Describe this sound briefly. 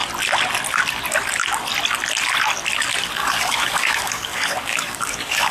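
Water trickling: a dense, unbroken run of small splashes and drips.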